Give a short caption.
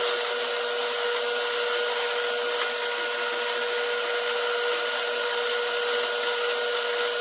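Drill press motor running steadily with a strong even hum while the bit drills into a small wooden block.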